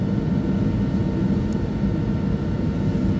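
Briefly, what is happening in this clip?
Steady cabin drone of a Boeing 737-800 moving on the ground, engines and cabin air running.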